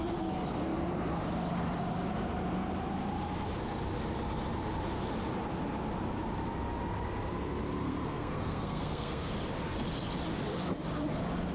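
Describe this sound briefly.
Electric racing kart's motor whining under way, its pitch dropping and climbing back several times as the kart slows and accelerates, over steady tyre and running noise.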